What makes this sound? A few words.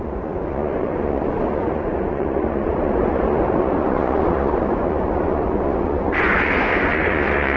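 wind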